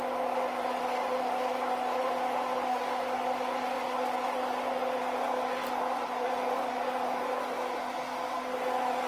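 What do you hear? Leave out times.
Electric immersion (stick) blender running at a steady speed in a tall cup, blending oil into mayonnaise with a constant motor hum while it is slowly raised from the bottom of the mixture.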